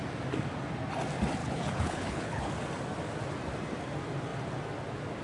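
Flutter-kick splashing: a swimmer's feet churning the water in a steady rush of splashing, with two brief low thumps about one and a half seconds in.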